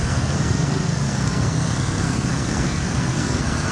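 Steady city street traffic noise with a low rumble.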